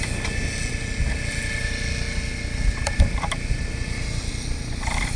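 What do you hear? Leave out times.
Steady low rumble of a fire truck's running engine, heard from up in its aerial ladder's platform bucket.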